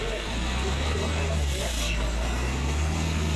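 A motor vehicle's engine running close by: a low, steady drone that starts suddenly about a third of half a second in, with people talking in the background.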